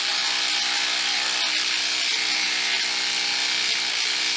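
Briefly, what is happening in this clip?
DeWalt Atomic compact 1/2-inch cordless impact wrench hammering steadily as it drives a 10-inch lag bolt into a wooden beam.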